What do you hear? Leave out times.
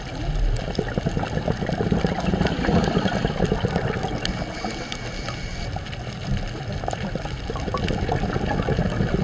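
Underwater ambience picked up by a dive camera in its housing: a steady watery hiss with scattered small clicks and crackles and slow swells of low rumble.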